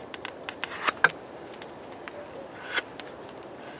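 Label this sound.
knife cutting leather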